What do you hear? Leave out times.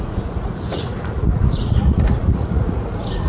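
Outdoor street ambience: birds chirping on and off.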